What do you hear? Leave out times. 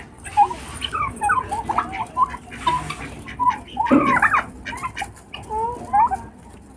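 Mixed flock of domestic turkeys, chickens and helmeted guineafowl calling: a run of short clucks and chirps from several birds at once.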